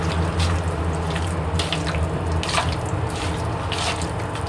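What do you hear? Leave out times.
Hands squishing and turning raw chicken pieces with marinade spices in a plastic bowl: irregular wet squishing and small clicks, over a steady low hum.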